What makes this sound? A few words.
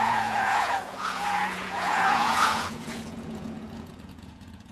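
car tyres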